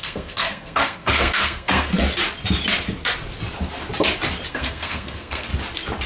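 A German shorthaired pointer's paws and claws clattering and scrabbling on the stair steps in a quick, irregular string of clicks and knocks as it climbs with difficulty, its legs and hips painful.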